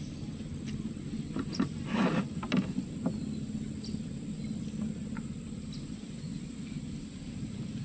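A few sharp knocks and a brief rustle about one and a half to two and a half seconds in, as a fishing rod is handled and set down against a wooden canoe, over steady outdoor background noise.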